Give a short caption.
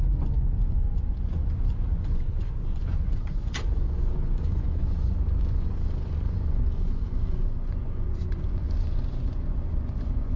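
Vehicle driving, a steady low engine and road rumble.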